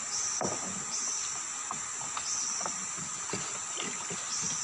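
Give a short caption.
Gill net being hauled into a wooden dugout boat: scattered knocks on the wooden hull and splashes of water as the net, fish and paddle are handled. Behind it runs a steady high insect drone.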